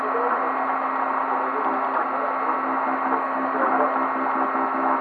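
An open-frame desktop 3D printer printing: a steady fan hum under the stepper motors' short tones, which shift in pitch every fraction of a second as the print head moves.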